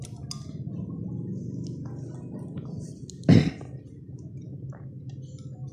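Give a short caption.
Small clicks and handling noises from wires being twisted together, over a low steady hum.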